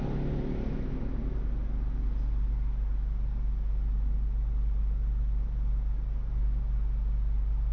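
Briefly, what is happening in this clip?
Steady low rumble of a car driving along a city avenue.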